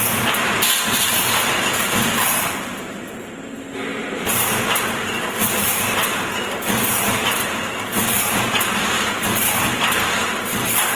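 High-speed wire mesh welding machine for 3–6 mm wire running, a dense steady mechanical clatter with faint repeated ticks. It drops in level for about a second and a half, about three seconds in.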